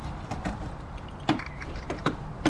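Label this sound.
sailboat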